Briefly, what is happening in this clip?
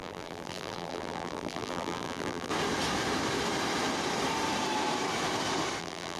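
Steel wheels of a long rake of bogie cement tank wagons clicking over rail joints as a freight train rolls past, in irregular groups of sharp clicks.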